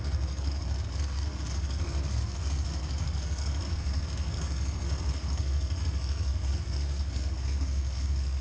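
Demolition derby car's engine idling with a steady, deep rumble, heard from inside the stripped-out cab.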